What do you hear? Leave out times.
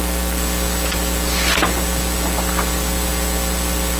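Steady electrical mains hum: a low, even buzz carried in the sound feed.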